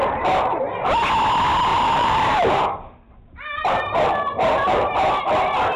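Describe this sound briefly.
Girls screaming and shrieking with laughter while dogs bark and yelp in a fight, very loud and clipping.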